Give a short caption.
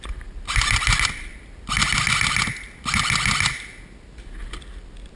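Airsoft gun firing bursts of rapid full-auto fire.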